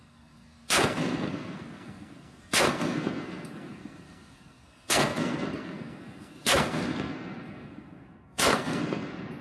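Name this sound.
rifle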